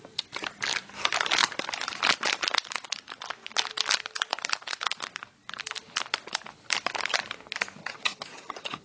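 Plastic cat-treat bag crinkling and rustling in quick, irregular bursts as it is handled, with a short pause about five seconds in.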